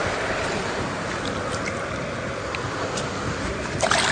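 Steady outdoor noise like wind on the microphone, with a few faint ticks and a short rough burst of noise about three and a half seconds in.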